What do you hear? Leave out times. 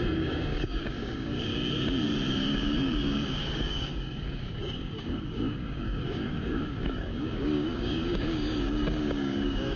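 MX1 motocross bike engines revving, their pitch repeatedly rising and falling as they accelerate and shift.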